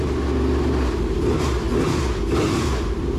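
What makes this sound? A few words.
race car engine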